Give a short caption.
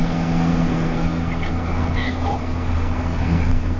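John Deere 4755 tractor's diesel engine running steadily under load while pulling a five-furrow reversible plough, heard from inside the cab.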